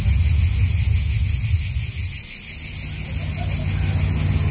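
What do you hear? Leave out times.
Outdoor dusk ambience: a steady high chirring of insects over a constant low rumble.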